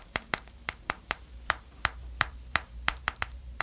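Fingertips tapping the hard sugar-syrup shell of a tanghulu-coated macaron: sharp, glassy clicks, unevenly spaced at about five a second.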